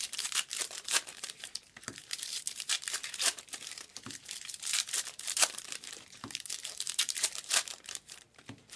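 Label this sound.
card pack wrapper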